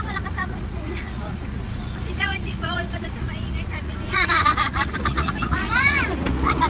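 Several people chatting in a van over the steady low hum of its idling engine, with a low thump near the end.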